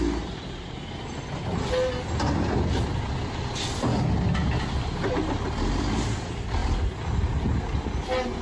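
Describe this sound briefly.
Mack MR front-loader garbage truck running, its low engine rumble steady under a series of sharp metal bangs and clanks spread through the stretch.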